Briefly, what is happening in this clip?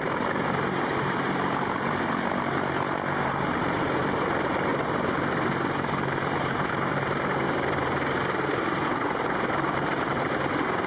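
Sikorsky CH-53 heavy-lift helicopter hovering low overhead: a steady, loud din of rotor and turbine noise with a low hum running under it.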